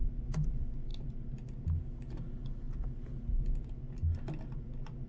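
Computer keyboard and mouse clicking: irregular, scattered key and button clicks, with a few soft low knocks, as of hands on a desk.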